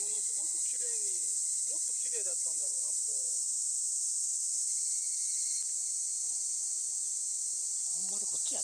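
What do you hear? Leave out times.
Steady, loud, high-pitched shrill of insects in summer woodland, running unbroken throughout.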